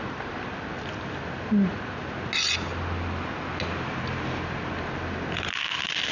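Tableware clinking: a few separate light clicks, then a short clattering rattle about six seconds in, the loudest part.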